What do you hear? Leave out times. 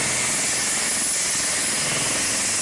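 HAL Light Combat Helicopter running on the ground with its rotors turning: its twin Shakti turboshaft engines give a loud, steady high whine over a low hum and wash of rotor noise.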